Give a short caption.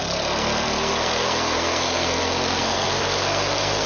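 Briggs & Stratton single-cylinder lawn-mower engine running hard on nitromethane, loud, its pitch rising and falling as it revs.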